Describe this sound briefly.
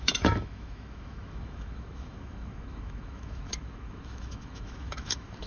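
Camp cooking sounds: a foil packet rustles and its contents are poured into a stainless-steel cup, in two bouts of crackling, with a few sharp metal clinks and knocks of cookware.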